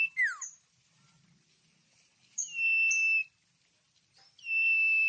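Common iora (sirtu) singing in long, steady, high whistles: three in all, the first ending in a quick downward note about half a second in, a shorter one about two and a half seconds in, and a long one starting about four and a half seconds in.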